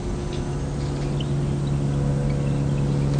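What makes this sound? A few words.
drone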